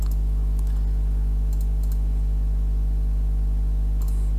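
Steady low electrical hum, with a few faint computer mouse clicks scattered through it, one of them near the end as a software menu is opened.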